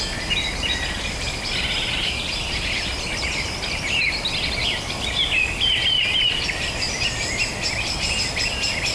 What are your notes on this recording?
This recording was made using a Zoom H4N. The recorder was positioned on the path at the top of the valley of one of the core rewilding sites of Devon Wildland. This recording is part of a series of recordings that will be taken across the landscape, Devon Wildland, to highlight the soundscape that wildlife experience and highlight any potential soundscape barriers that may effect connectivity for wildlife.